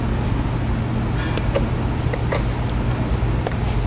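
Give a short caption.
Sharp plastic clicks of electrical connectors being unplugged from the ignition coils of a V8 engine, disabling the ignition ahead of a cranking test, over a steady low hum.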